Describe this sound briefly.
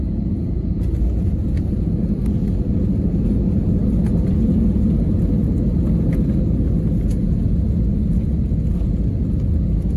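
Cabin noise of an Airbus A320 landing: a steady low rumble of engines and airflow.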